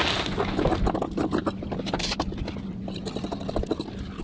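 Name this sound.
fiberglass work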